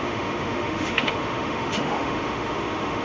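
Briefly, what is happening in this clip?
Steady background hiss with a few light clicks and crackles as cooking oil heats in a karai.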